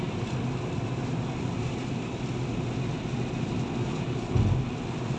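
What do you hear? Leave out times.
Steady road noise inside a car driving on a rain-soaked road: engine and tyres running through standing water.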